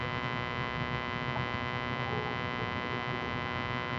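Steady electrical hum, a buzz of many fixed tones that holds level and unchanging.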